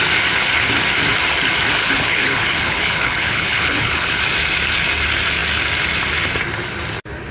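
Chopped onion and green chilli with cumin seeds sizzling in hot oil in a kadhai, a steady frying hiss that fades about six and a half seconds in.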